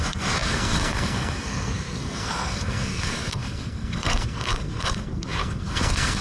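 Wind buffeting the microphone over open water, with handling noise and a few sharp clicks from a baitcasting reel and rod being worked. The clicks come twice, about half a second in and again a little after three seconds, then in a quick cluster late on.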